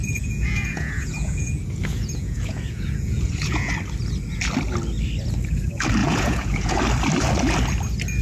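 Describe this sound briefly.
A large hooked rohu splashing at the surface close to the bank as it is brought in.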